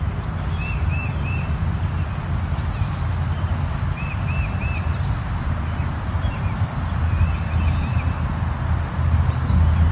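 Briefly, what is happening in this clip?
Songbirds calling over the steady rush of flowing creek water.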